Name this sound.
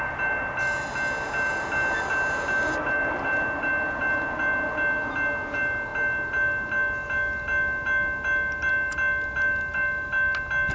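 crossing bell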